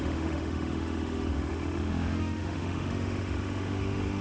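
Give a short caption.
Yamaha Raptor 700 ATV's single-cylinder four-stroke engine running under way, its pitch shifting to a new steady level a few times.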